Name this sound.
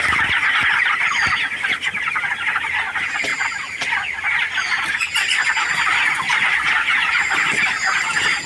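chicken flock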